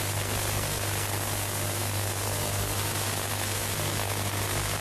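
Steady static hiss with a low, constant electrical hum underneath: the noise floor of an old, worn recording, with nothing else sounding.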